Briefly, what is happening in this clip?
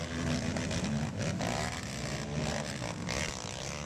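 A pack of racing ATVs (quads) running hard round a dirt track, their engines revving up and down in pitch as the riders work the throttle and shift.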